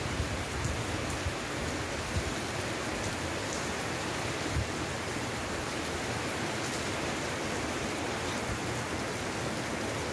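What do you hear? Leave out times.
Steady rain falling, an even hiss throughout.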